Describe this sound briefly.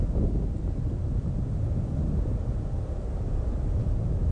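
F-35B's jet engine running as the jet taxis, a steady low rumble with a faint thin whine coming and going, mixed with wind on the microphone.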